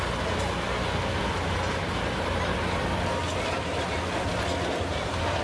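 John Deere hot stock pulling tractor's diesel engine running steadily at low speed after its pull, a deep even hum.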